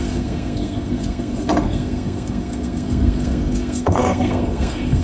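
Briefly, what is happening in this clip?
Scattered light clicks and taps, about eight or ten of them, as walnut pieces are picked from a ceramic bowl by hand and pressed onto a buttercream-covered cake. A steady low hum runs underneath.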